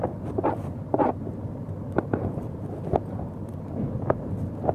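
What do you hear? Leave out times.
Small knife cutting ridge gourd into chunks on a plastic board: irregular short cuts and taps of the blade against the plastic, over a steady low background noise.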